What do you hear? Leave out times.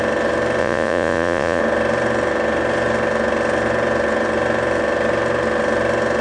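Film projector running: a steady motor hum with several held tones over the fast, even clatter of the film-advance mechanism.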